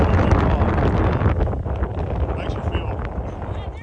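Wind buffeting the microphone on an open boat on the river: a loud, rushing rumble that eases a little toward the end.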